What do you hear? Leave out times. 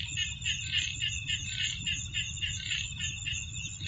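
Night chorus of insects and frogs in a rice paddy.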